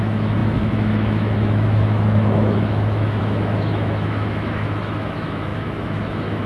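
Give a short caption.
Airliner engines droning steadily with a low hum and a higher tone that creeps slightly upward.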